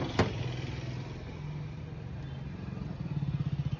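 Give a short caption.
Steady street traffic rumble.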